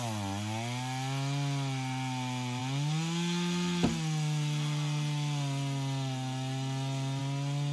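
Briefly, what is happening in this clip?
Two-stroke chainsaw running at full throttle while cutting through a pine log, its engine note steady under load.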